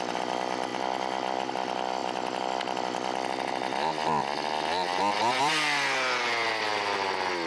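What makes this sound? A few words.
chainsaw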